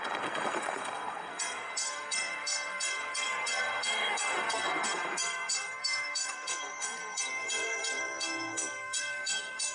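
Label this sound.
crossing bell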